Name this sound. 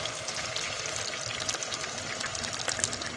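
frying pan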